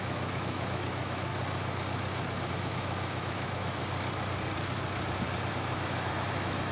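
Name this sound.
vehicle engine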